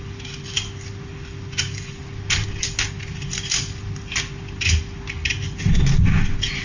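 Kitchen knife paring the rough skin off a yam: a string of short, irregular scraping cuts, with a louder low bump a little over five and a half seconds in.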